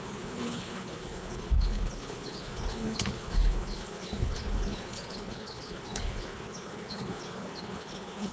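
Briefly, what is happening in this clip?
Honey bees buzzing steadily around an open hive during a frame inspection.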